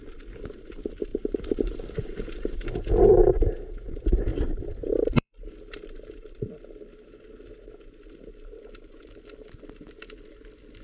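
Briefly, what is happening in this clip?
Underwater sound through an action camera's housing: a muffled water rush with many small crackling clicks throughout.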